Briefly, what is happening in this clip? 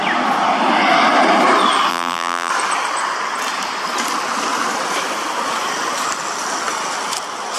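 A road vehicle passing by.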